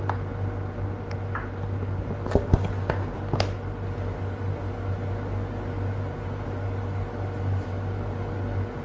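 A steady low hum, with a few light taps and clicks in the first four seconds as fingers tap on a tablet's screen.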